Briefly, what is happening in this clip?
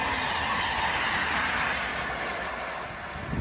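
Express passenger trains passing at speed: the rush of steel wheels on the rails, swelling and fading as the coaches go by, in three passes joined together, with two abrupt cuts where the sound drops out and comes back.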